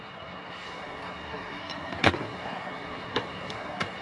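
Light clicks and taps from a CRT TV's wiring and circuit board being handled, with one sharper click a little past halfway, over a steady background noise.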